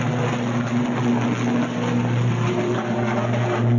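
Electrical arc travelling along overhead power lines, a roaring, steady buzz: a strong low mains hum with a dense hiss over it. Online commenters take it for a high-impedance arcing fault.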